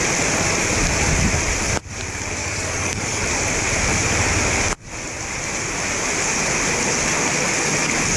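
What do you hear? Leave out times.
Floodwater running steadily into a partly clogged roadside culvert inlet, with a low rumble underneath.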